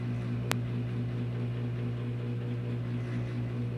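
A steady low electrical hum from a motor or appliance, with a single sharp click just under a second in.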